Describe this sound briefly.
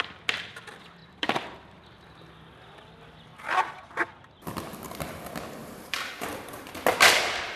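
Skateboard tricks on concrete: a series of sharp wooden pops and board slaps from landings, with stretches of wheels rolling between them.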